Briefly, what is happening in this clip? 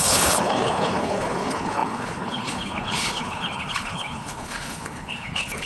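Two-stroke motorized-bicycle engine, fitted with a pull start and started on starting fluid because it has no choke.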